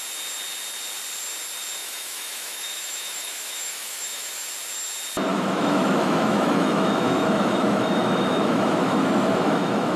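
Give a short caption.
Orenda OTF-3 industrial gas turbine, burning propane, running steadily at about 5,980 rpm. It starts as a high hiss with a thin steady whine.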